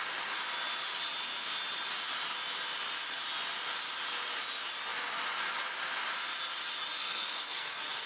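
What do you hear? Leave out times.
Handheld angle grinder grinding steel, running continuously under load with a steady rasp and a high whine that shifts slightly in pitch a couple of times.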